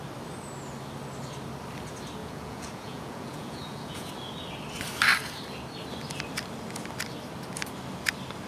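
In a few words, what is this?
outdoor ambience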